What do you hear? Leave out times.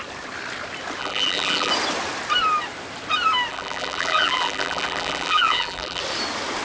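Gulls calling in short, downward-sliding cries, in clusters of two or three throughout, over the wash of breaking surf that swells several times.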